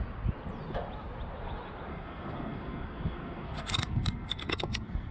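Wind buffeting the microphone as a low rumble, with a quick run of about a dozen sharp clicks near the end.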